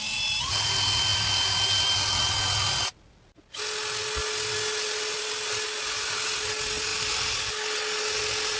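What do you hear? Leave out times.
Small handheld rotary power tool running against the steel head of a golf wedge, working the rusty metal. It runs in two stretches with a steady whine.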